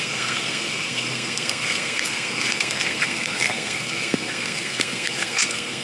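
Scattered sharp clicks and taps from dogs moving about on a concrete patio around a crawfish, over a faint steady outdoor hiss.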